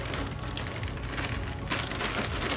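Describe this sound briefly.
Continuous crackling rustle from something being handled close to the microphone, made of many small crackles with no pause.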